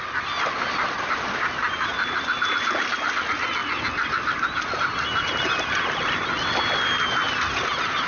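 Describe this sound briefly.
A large flock of fulmars and albatrosses squabbling over food on the water.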